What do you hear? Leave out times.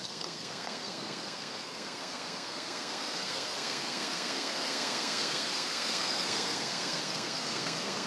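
Surf washing onto the beach.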